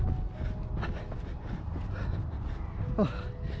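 A runner's footfalls on a dirt trail, a few strides a second, over a steady low rumble of wind and handling on the camera microphone. A short voiced breath or grunt from the runner comes about three seconds in.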